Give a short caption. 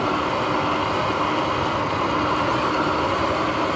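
Sur-Ron X electric dirt bike under way.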